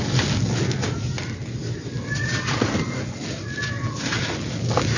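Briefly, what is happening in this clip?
Dry, gritty charcoal dust and crumbs pouring through fingers into a plastic tub while compacted charcoal chunks are crumbled by hand, a crunchy, dusty crackle with scattered small clicks.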